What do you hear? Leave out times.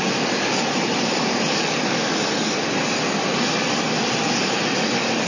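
Steady rushing and whining of aircraft engines running, with no break.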